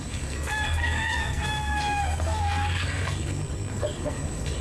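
A gamecock crowing once: a single held crow of about two seconds that drops slightly in pitch at the end.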